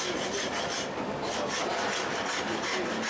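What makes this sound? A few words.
bone saw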